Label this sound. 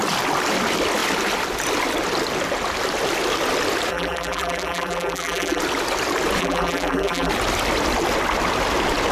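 river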